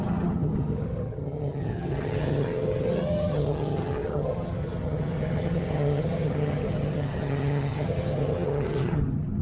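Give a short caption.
FPV quadcopter's electric motors whining, heard from the quad's onboard camera, the pitch swooping up and down with the throttle.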